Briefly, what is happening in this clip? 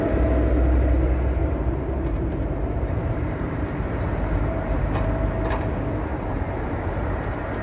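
Steady low rumble of motor vehicles, with faint engine tones drifting up and down in pitch and a few faint clicks.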